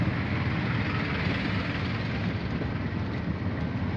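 Steady engine and road noise heard from an open auto-rickshaw moving through traffic, with a bus passing close alongside. The noise swells a little in the first couple of seconds.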